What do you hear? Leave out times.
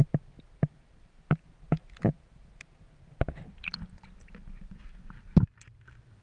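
A string of about a dozen sharp knocks and clicks close to the microphone, irregularly spaced.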